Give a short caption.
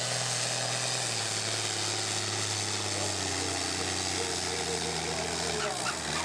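Oliver 1955 tractor's diesel engine at full throttle, pulling a weight-transfer sled.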